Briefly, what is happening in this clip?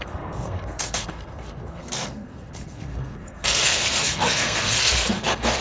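Masking tape being torn and pulled off the roll and pressed onto a wooden window frame: short crackly rips and taps.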